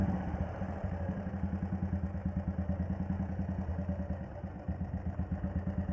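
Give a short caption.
Single-cylinder engine of a 1939 Red Panther Model 40 motorcycle running as the bike rides slowly.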